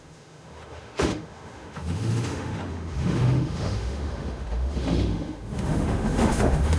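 A car door clicks and then slams shut about a second in. Then vehicle engines run with a low rumble that gets louder in the second half as the off-roaders drive off.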